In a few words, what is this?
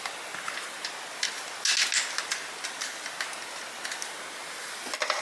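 vacuum cleaner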